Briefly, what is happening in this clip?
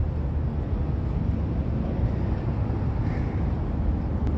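A tram running along its track, heard through the steady low rumble of wind buffeting the phone's microphone.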